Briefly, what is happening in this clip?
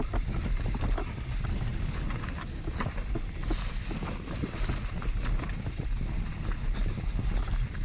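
Mountain bike descending a dirt trail at speed: tyres rumbling over dirt and leaves and the bike rattling and clattering over bumps, with wind buffeting the action camera's microphone.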